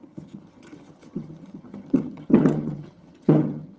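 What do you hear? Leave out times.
A suede sneaker's metal side zipper worked by hand: scattered light clicks and handling noises.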